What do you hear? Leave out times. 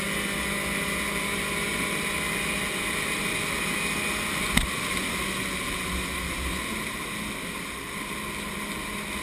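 Race car engine heard from inside the stripped cabin, running steadily at high revs.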